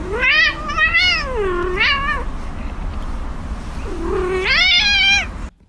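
A cat giving two long, drawn-out meows, each wavering up and down in pitch. The second begins about three and a half seconds in and is cut off suddenly near the end.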